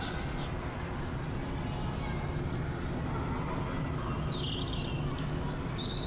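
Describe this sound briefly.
Birds chirping in short, scattered calls over a low, steady outdoor hum.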